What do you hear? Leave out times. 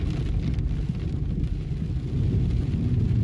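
Heavy rain pouring down, a steady dense noise with a strong low rumble underneath.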